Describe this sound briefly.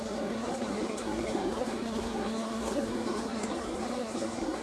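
Steady low hum over a soft hiss of background noise: room tone.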